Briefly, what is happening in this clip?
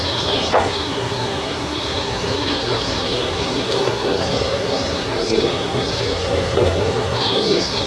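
Small birds chirping in scattered bursts of short high notes over faint, steady outdoor background noise.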